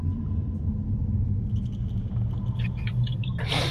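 Steady low background hum on an online voice-chat line, with a few faint ticks in the middle and a short burst of noise shortly before the end.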